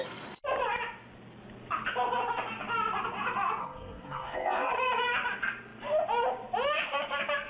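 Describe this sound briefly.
Babies laughing: a toddler's belly laughs.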